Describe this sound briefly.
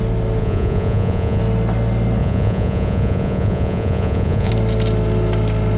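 Hitachi mini excavator's diesel engine running steadily while its bucket digs into a pile of dry cut brush. Branches crack and snap against the bucket.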